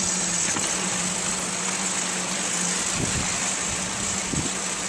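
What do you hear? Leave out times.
Steady rolling noise of a recumbent trike on the move: wind and tyre hiss with a constant low hum, broken by a few light knocks.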